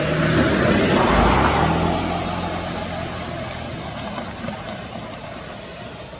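A motor vehicle passing by: engine and road noise swell to a peak about one and a half seconds in, then fade away.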